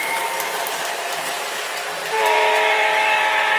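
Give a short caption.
MTH O-gauge model EMD SD-9 diesel locomotive running on its track with a steady rolling rumble.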